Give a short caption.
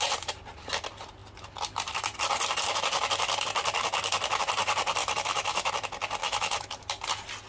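A circuit breaker's small metal contact strip rubbed quickly back and forth on sandpaper, scraping off the burnt black deposit that was making the contact intermittent.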